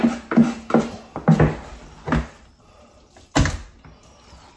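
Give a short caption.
Spoon scooping and packing soft homemade dog food into a bowl.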